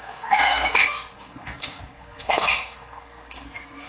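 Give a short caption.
Metal spoon scraping and clinking against a ceramic bowl of rice while eating: scattered, irregular clinks and scrapes.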